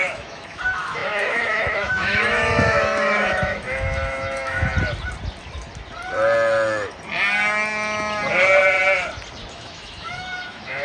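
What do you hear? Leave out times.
A flock of sheep bleating, one long call after another, many of them overlapping.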